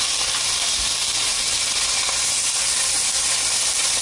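Papio (young trevally) pan-frying in hot oil in a nonstick pan: a steady sizzle with light crackling.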